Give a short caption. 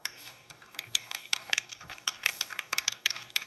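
Light clicks and clinks of cups, spoons and dishes being handled, in a quick, irregular run.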